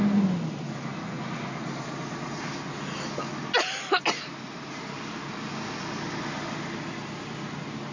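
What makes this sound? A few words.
truck engine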